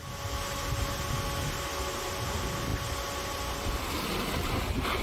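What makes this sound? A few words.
vehicle horn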